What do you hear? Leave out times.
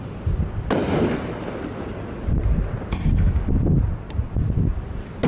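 500-gram aerial repeater cake firing 3-inch shells.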